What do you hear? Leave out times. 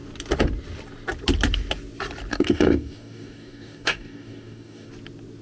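Handling noise: a string of irregular knocks, clacks and rustles as tools and a plastic zone-control board are moved about, with one last click after a quieter stretch.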